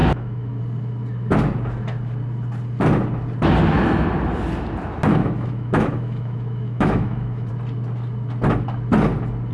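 A heavy slam as a door is kicked, the loudest sound, right at the start. A steady low hum follows, with a string of further thuds and hits every second or so.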